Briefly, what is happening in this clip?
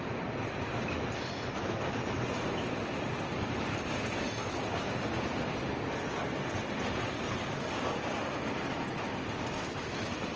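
A long rake of bogie tank wagons rolling steadily past, their wheels clattering on the track.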